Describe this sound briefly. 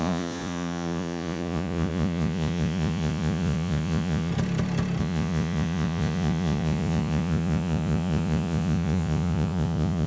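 Vespa P200E 200 cc two-stroke single-cylinder scooter engine idling steadily.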